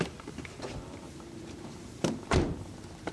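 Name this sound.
car door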